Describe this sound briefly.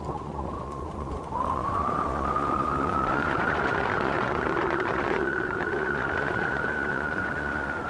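Vehicle driving on a dirt road.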